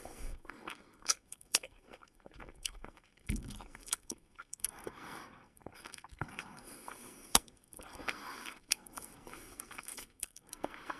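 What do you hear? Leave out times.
Close-miked chewing and crunching of fried fish and rice eaten by hand, with many short sharp mouth clicks.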